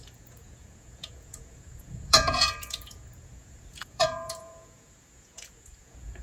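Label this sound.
ladle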